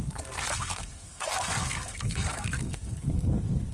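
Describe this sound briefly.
Footsteps over loose shell and gravel at the edge of shallow water: an uneven series of crunching and sloshing steps with short pauses between them.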